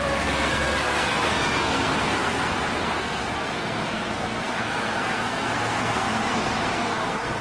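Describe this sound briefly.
Fire engine siren wailing on a 1995 KME pumper responding to a call.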